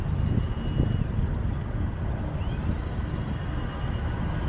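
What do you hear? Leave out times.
Low, even rumble of distant road traffic.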